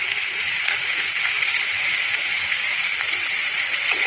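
Chopped onions and green chillies sizzling in hot oil in a non-stick kadai, a steady hiss.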